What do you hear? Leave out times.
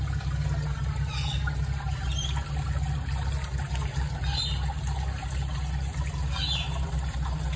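Shallow floodwater running and trickling steadily over a concrete path and into a drain grate.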